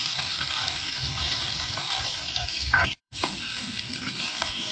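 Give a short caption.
Tilapia pieces sizzling as they fry in oil in a wok.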